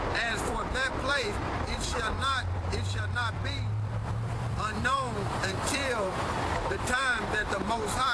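A man's voice talking loudly throughout, and beneath it the low engine hum of a passing truck from about two and a half to five seconds in.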